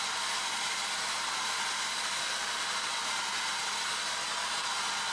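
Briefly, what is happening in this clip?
Braun Silencio 1250 hairdryer running steadily, an even rush of air with a faint high whine.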